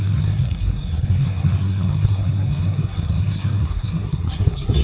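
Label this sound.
tractor engine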